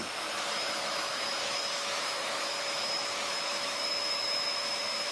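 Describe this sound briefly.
Hoover Telios Amigo 1800 W bagless canister vacuum cleaner running steadily, with a high motor whine over the rush of air, its hose end sucking at a socked foot.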